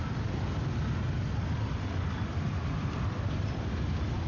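A steady, heavy low rumble that stays even in level.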